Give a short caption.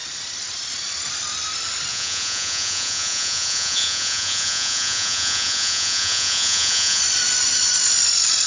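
HO-scale model train running past: the motors and gears of two model GP40 diesel locomotives whining with a high hiss, over wheels rolling on the track.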